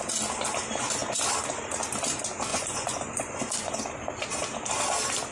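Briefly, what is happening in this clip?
Paneer cubes being pushed off a steel plate into a steel pot of simmering spinach gravy: a scattered run of light clicks and taps of the plate, cubes and ladle against the steel, over a steady hiss from the simmering gravy.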